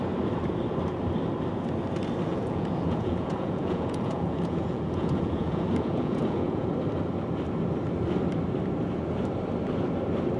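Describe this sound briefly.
Steady road and wind noise of a car driving at highway speed, heard from inside the cabin.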